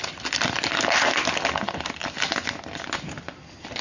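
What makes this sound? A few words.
foil wrapper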